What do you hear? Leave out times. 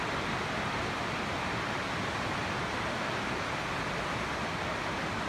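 Steady rushing of river water, an even hiss with no breaks.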